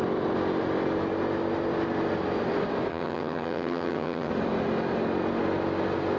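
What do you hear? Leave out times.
Motor scooter engine running steadily while riding along the road, with road and wind noise.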